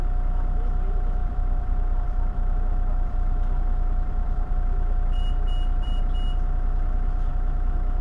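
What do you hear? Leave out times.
Irisbus Iveco Citelis 18 articulated bus idling at a stop.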